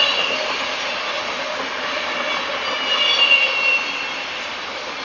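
Passenger coaches of a train hauled by an SBB Re 460 rolling past at speed on the rails: a steady rushing rumble of wheels on track with faint high whining tones that slide slowly downward. It eases a little in the last couple of seconds as the train draws away.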